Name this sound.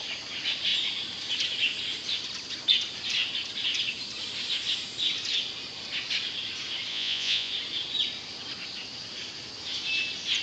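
birds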